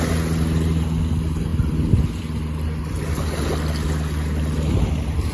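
Small waves washing onto a sandy beach, under the steady hum of an engine that fades out about four and a half seconds in.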